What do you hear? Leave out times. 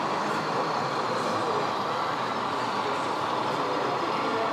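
Steady hubbub of a busy hall, with many distant voices blended into an even din and no single sound standing out.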